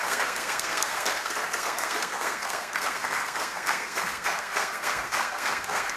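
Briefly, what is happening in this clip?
Audience applauding, dense clapping that starts loud and slowly tapers off.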